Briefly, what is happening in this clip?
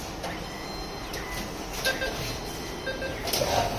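Konica Minolta Regius CR digitizer running.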